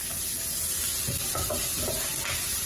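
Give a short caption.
Chopped onion, garlic and tomato wedges sizzling in oil in a non-stick frying pan while being stirred with a wooden spatula, the tomato just added and starting to soften.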